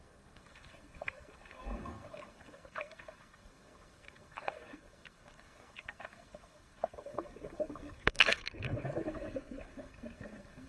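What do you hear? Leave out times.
Water sloshing and gurgling around a GoPro in its waterproof housing while snorkeling, muffled.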